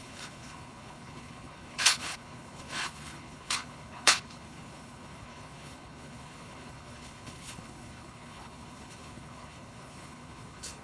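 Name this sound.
metal tool handling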